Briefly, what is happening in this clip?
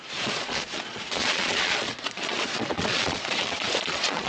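Cardboard box of canvas paintings being handled and shifted in a vehicle's cargo area.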